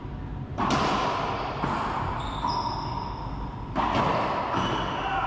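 Racquetball rally: loud, sharp cracks of racquets striking the ball, about half a second in and again about three and a half seconds in, with smaller ball smacks off the walls and floor between, all ringing in the court's hard-walled echo. Short high sneaker squeaks on the hardwood floor come around the middle.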